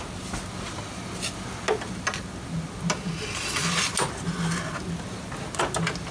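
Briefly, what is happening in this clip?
A floppy disk being slid into the slot of an Atari 810 disk drive and the drive's door latch pushed shut: a few scattered light clicks with a brief rustle of the disk going in.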